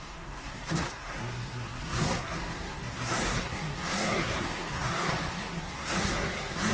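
1932 Ford hot rod's multi-carburetor engine, cold-started and warming up, blipped about seven times by hand at the throttle linkage, with each rev dropping back to idle between.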